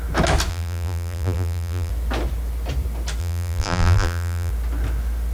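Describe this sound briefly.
A house's front door being worked: a few separate knocks and clicks.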